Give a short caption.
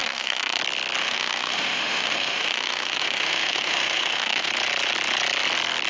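A car stereo playing extremely loud bass, heard from right beside the car: a steady buzzing rattle from the vibrating door panels and window glass.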